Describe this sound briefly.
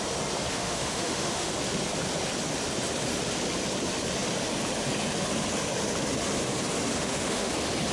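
Shallow stream splashing over a small rocky cascade.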